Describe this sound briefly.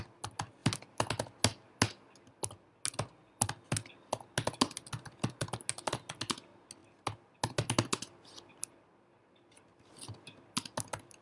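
Typing on a computer keyboard: runs of quick key clicks, broken by a few brief pauses.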